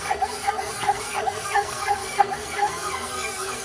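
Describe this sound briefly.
KitchenAid stand mixer running with its dough hook, kneading a stiff bread dough.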